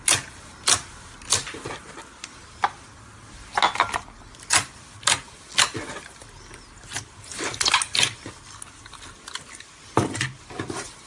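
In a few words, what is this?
slime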